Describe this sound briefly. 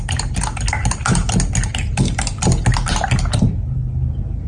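Eggs being beaten by hand in a glass bowl, the utensil clicking rapidly against the glass for about a quarter of a minute.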